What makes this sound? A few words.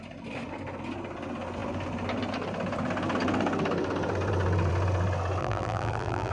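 diesel engine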